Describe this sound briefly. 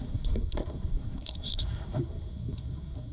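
Steady low rumble of a small wooden boat on open water, with scattered light clicks and rustles from hands handling a fishing hook and bait.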